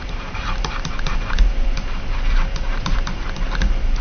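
Stylus tapping and scratching on a tablet screen while handwriting, a run of irregular light clicks over a low steady hum.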